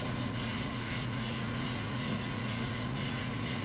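A steady low hum over hiss, with a few faint taps scattered through it.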